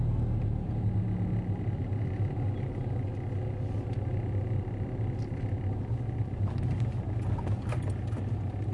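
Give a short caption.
Car driving slowly in city traffic.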